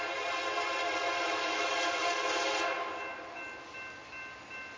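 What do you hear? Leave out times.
Diesel locomotive's multi-chime air horn sounding for a grade crossing.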